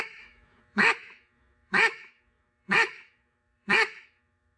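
Double-reed mallard duck call blown in single short quacks, evenly spaced about one a second, six in all. Each quack is a short burst of air cut off with the tongue, with the hand cupped around the end of the call for back pressure.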